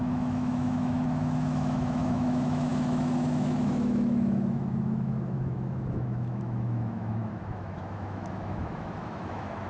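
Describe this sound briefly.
Military fighter jets passing overhead.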